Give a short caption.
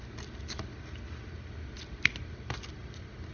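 Fingers poking a small piece of slime: scattered faint little clicks and pops, barely audible, over a low steady rumble.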